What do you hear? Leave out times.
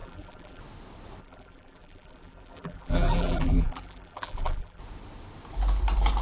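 Typing on a computer keyboard.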